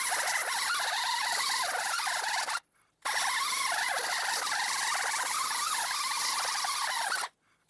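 Air-powered sander with a sanding disc grinding the wheel-mounting surface of a truck's rear hub clean, running steadily and stopping briefly twice, about three seconds in and again near the end.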